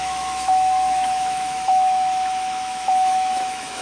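A warning chime dinging about every 1.2 seconds, each ding fading slowly into the next, over the low hum of a 2003 Chevy Silverado's 6.0L V8 idling just after a cold start.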